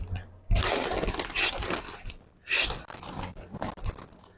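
Wire cage full of pigeons carried by hand, with the cage rattling and the birds shuffling inside: irregular rustling and clicking, loudest in a burst about half a second in and again about two and a half seconds in.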